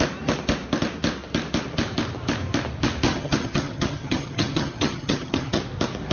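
A string of firecrackers going off in rapid, even pops, about six a second.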